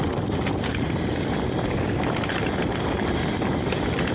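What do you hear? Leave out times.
Mountain bike descending a rough trail: a steady rush of wind buffeting the microphone over the rumble of the tyres.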